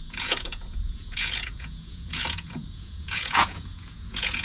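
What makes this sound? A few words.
ratchet wrench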